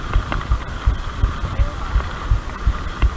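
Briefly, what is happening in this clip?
Mountain bike riding over a rough dirt trail: irregular low knocks and rumble as the bike and its mounted camera jolt over the ground, with a few light rattling clicks.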